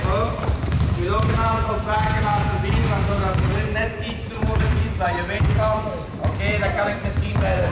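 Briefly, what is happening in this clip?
Volleyballs bouncing again and again on a sports-hall floor as children throw them up and catch them, with children's voices chattering throughout, all echoing in the big hall.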